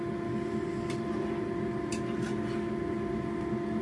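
A steady mechanical hum, with a few sharp clicks of a slotted spatula against a non-stick pan as eggs in thick chilli sauce are stirred.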